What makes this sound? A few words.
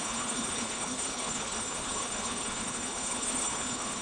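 background noise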